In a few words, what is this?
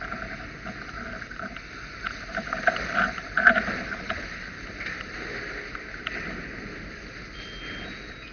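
fire hose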